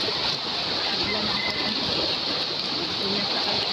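Steady rush of wind and choppy seawater washing around moored outrigger boats.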